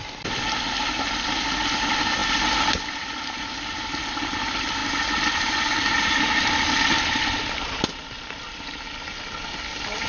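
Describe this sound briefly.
A covered pan of chicken and potatoes sizzling over an open wood fire.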